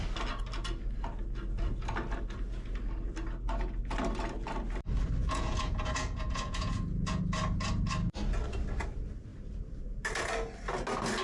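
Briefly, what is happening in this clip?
Hand tools clicking, knocking and scraping on the brass pipe fittings of an espresso machine's plumbing as they are worked on, in irregular clicks over a steady low hum.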